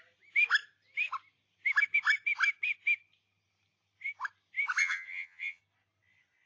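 Male Asian koel calling: a run of short, sharp notes, many dropping steeply in pitch, with a fast series of about seven notes in the middle. The calls trail off to faint notes near the end.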